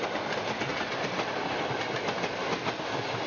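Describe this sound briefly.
Ol49 steam locomotive and its passenger carriages rolling in and passing close by, the wheels clattering over rail joints and points.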